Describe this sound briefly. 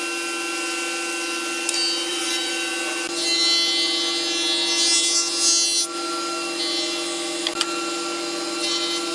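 Spindle moulder (wood shaper) running with a steady motor hum and whine, its cutter milling a groove along a wooden board.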